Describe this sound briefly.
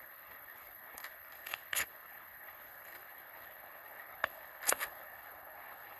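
Scattered small clicks and ticks of a Boker Plus Bushcraft Kormoran knife blade cutting into a cedar stick, over near silence.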